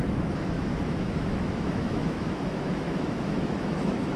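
Steady wash of surf on a rocky shore, mixed with wind rumbling on the microphone.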